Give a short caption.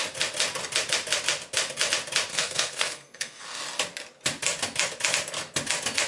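1965 Smith-Corona Sterling manual portable typewriter being typed on steadily.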